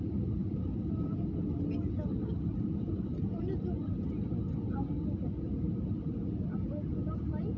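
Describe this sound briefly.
Steady jet airliner cabin noise heard from a window seat: the engines and the airflow over the fuselage making an even, deep rumble as the plane descends.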